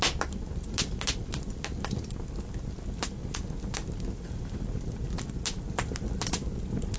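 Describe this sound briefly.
Wood logs burning in a fireplace: a steady low rush of flame under frequent irregular crackles and sharp pops.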